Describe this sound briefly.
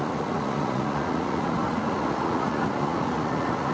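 Running noise inside a VGF Pt-type tram in motion: a continuous rumble of wheels on the rails.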